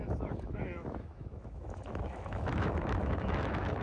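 Wind buffeting the microphone in a steady low rumble, with a louder, hissing rush building from about halfway in.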